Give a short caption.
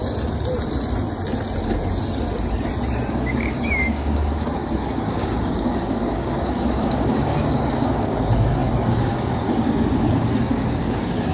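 Small live-steam garden-railway Garratt locomotive running with a train of wagons: a steady steam exhaust and wheels on the rails. A few short bird chirps come through now and then.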